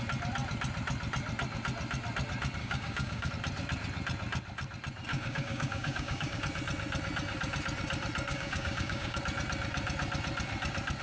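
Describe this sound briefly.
Old single-cylinder diesel engine of a two-wheel hand tractor running steadily with a fast, even chug while it pulls steel cage wheels through wet paddy mud. The level dips briefly a few times.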